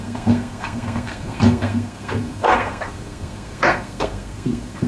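Whiteboard eraser wiping a whiteboard: several short swishes and light knocks, the two loudest about three and four seconds in.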